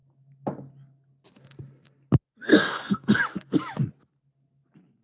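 A man clearing his throat, then coughing three times in quick succession.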